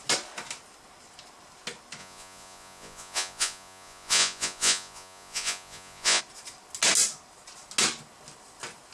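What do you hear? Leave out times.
Plastic snap-fit clips of a Lenovo G50-70 laptop's housing clicking as the case seam is worked apart or pressed together by hand: a series of sharp, irregular clicks, about a dozen loud ones with smaller ones between.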